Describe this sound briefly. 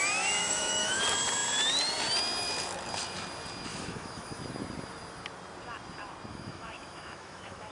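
Electric motor and propeller of a Durafly T-28 V2 RC model plane throttling up for takeoff.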